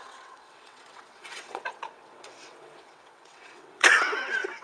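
Mostly quiet for about four seconds, with a few faint ticks, then a loud yell from a teenage boy, wavering up and down in pitch, breaks in suddenly for about a second.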